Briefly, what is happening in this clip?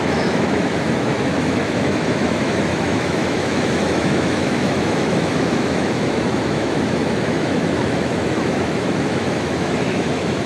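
Ocean surf breaking on a sandy beach: a steady, even rushing wash of waves.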